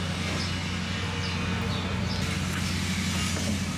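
Steady low mechanical hum at an even level, with a few faint taps.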